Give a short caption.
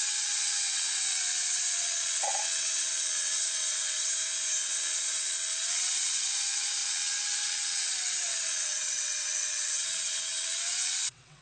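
Electric angle grinder with a thin cutting disc running steadily while cutting grooves into a block of wood; its motor whine dips and recovers in pitch as the disc bites.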